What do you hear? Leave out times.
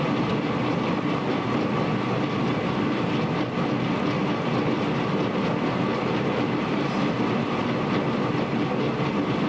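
Ferrara MX LP220 abrasive potato washer-peeler running steadily, a dense rattling of potatoes tumbling and knocking over its spinning abrasive rollers under water spray, with a steady machine tone underneath.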